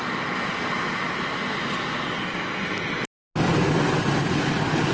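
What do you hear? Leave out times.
Steady traffic noise from vehicles on a snowy highway.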